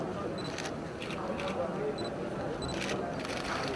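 Camera shutters clicking in scattered runs, several in quick succession, over a low murmur of crowd voices.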